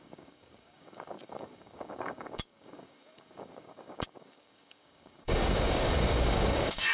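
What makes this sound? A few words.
air rifle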